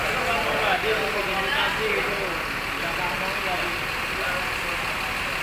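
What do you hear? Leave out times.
Bus engine idling amid indistinct background voices.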